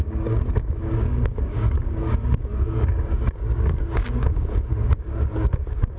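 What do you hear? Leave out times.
Jet ski engine running on open water.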